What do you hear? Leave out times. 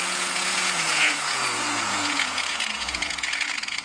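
Homemade disc sander built from an old angle grinder with a sanding disc, switched on and running noisily with a steady whine and hiss.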